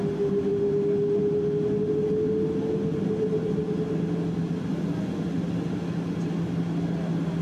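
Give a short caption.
Cabin noise inside a Boeing 777-200 taxiing: the steady drone of its engines at taxi idle over an even rush.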